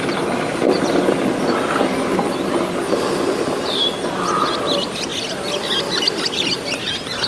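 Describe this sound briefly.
Birds chirping over steady outdoor ambience.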